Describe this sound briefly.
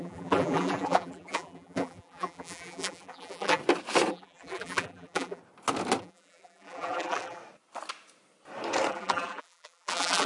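Clicks, knocks and rustles of a plastic truck-bed storage case being opened and handled.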